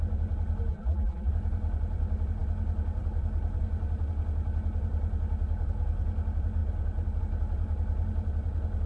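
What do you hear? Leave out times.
Peugeot 106 Rallye rally car's engine idling steadily, heard from inside the cabin.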